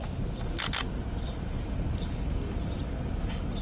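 Hushed outdoor quiet during a minute of silence at a graveside: a low rumble of open-air ambience with a few faint bird chirps. A sharp double click sounds about a second in, and another single click near the end.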